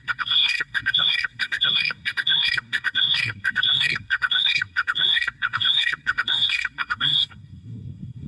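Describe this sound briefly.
Grey francolin calling.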